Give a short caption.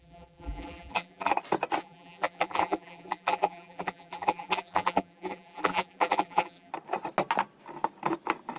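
Irregular metallic clicks, clinks and scraping of a steel adjustable wrench and the brass parts of a vintage Monitor No. 26 blowtorch being handled as the burner is worked loose and unscrewed from the tank.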